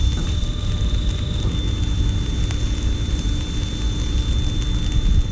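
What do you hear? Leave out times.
Steady low outdoor rumble, uneven like wind buffeting the microphone, with a faint steady high-pitched whine over it.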